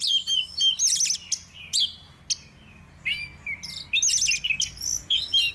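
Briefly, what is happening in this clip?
Orange-headed thrush singing in long bursts of rapid, varied high twittering notes, about five bursts separated by short pauses.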